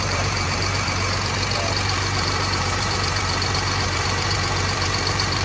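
Crane lorry's diesel engine idling steadily, a constant low hum.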